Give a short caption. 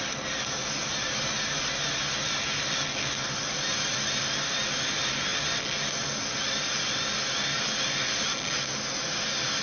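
CO2 laser cutting machine cutting 0.3 mm brass sheet.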